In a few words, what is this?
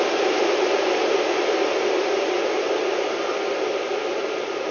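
noise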